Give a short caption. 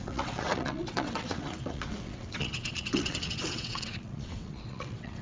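Tableware and plastic being handled at a counter.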